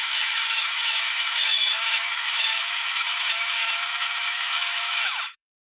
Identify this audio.
Sound effects > Objects / House appliances
electric-pepper-mill
An electric grinder buzzing as it crushes pepper. Recorded with Zoom H6 and SGH-6 Shotgun mic capsule.